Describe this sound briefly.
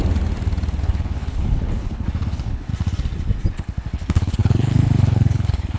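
Motorcycle engine heard from the rider's seat.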